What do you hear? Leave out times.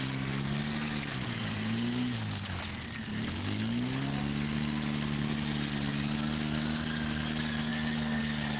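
Polaris RZR side-by-side's engine running as it is driven.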